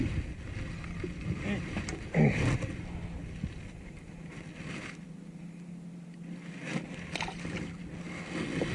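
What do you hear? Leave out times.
Steady low hum of the skiff's electric trolling motor.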